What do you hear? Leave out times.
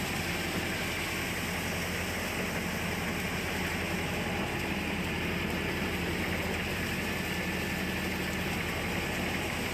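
Mahindra Arjun Novo 605 DI-i 4WD tractor's diesel engine running steadily under load, driving a rotavator whose blades churn through wet paddy-field mud.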